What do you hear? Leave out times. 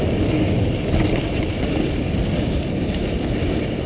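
Mountain bike riding fast down a rough dirt and rock singletrack, heard from a helmet camera: wind rumble on the microphone over the tyres and the bike rattling on the rough ground.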